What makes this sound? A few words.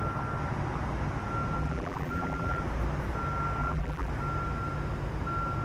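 backup alarm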